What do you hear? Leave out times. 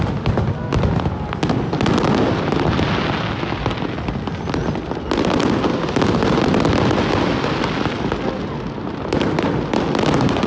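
Fireworks display: a dense, continuous barrage of aerial shells bursting with bangs and crackle, swelling and easing in waves.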